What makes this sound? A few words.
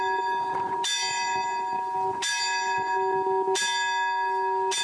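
church bell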